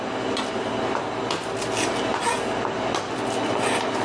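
Kitchen knife chopping wrapped hard candies (Jolly Ranchers) in half on a plastic cutting board: a series of sharp knocks, roughly one every half second to second, over a steady hum.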